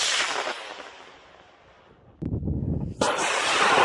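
Aerotech I140 high-power rocket motor igniting at liftoff: a sudden loud roaring rush that fades over about two seconds as the rocket climbs away. About three seconds in, a second loud rush of motor roar comes in, mixed with wind buffeting the microphone.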